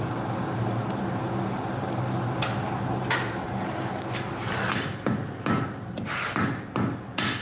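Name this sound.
hammer on anvil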